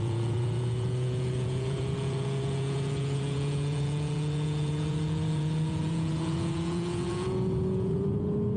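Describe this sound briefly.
Suzuki GSX-R1000R's inline-four running through a Yoshimura exhaust while riding.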